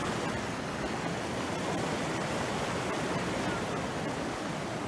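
Muddy floodwater rushing fast over rocks around wading feet, a steady loud rush. A few light clicks near the end.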